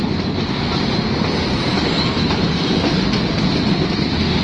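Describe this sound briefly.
Freight train of empty centerbeam flatcars rolling slowly past close by: a steady rumble of steel wheels on the rails, with occasional faint clicks as the wheels cross rail joints.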